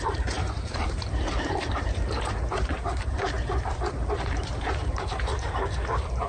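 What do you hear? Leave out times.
A dog panting steadily in quick, even breaths.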